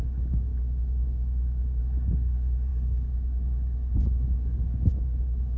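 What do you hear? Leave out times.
A small fishing boat's engine running with a steady low drone, along with wind and sea noise and a few short thumps.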